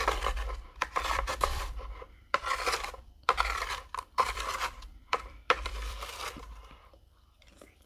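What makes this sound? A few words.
spoon scraping frost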